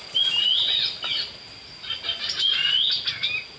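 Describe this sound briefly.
Black-capped babbler whistling.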